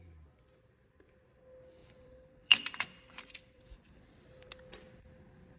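A quick cluster of sharp metallic clinks about two and a half seconds in, then two lighter ticks, over a faint steady hum.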